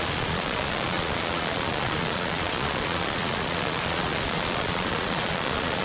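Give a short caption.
Waterfall pouring down a rock face and rushing through a boulder-strewn creek: a steady, even roar of white water.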